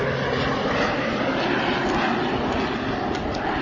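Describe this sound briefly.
Air Tractor turboprop air tanker on amphibious floats flying past low on approach.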